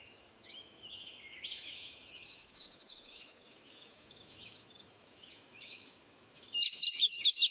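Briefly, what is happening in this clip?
Indigo bunting singing.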